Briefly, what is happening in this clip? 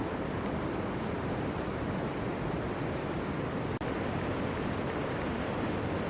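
Steady rush of river water running over shallow rapids, an even noise throughout.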